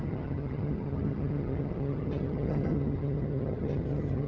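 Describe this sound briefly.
Electric commuter train running, heard from the driver's cab: a steady rumble of wheels on rail, a few single knocks from the track, and a traction-motor whine that glides slowly down in pitch as the train slows.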